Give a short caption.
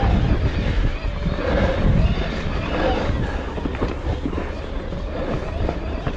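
Mountain bike riding over a rough, stony dirt trail: tyres crunching on loose rock and gravel and the bike rattling with many small knocks, under steady wind rumble on the camera microphone.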